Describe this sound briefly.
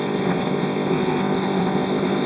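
Heavy truck's diesel engine on the Jake brake (engine compression brake) going downhill, heard from inside the cab.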